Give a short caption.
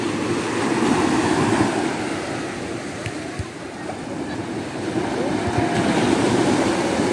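Small waves breaking and washing up a sandy beach.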